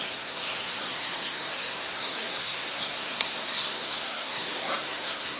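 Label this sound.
cuckoo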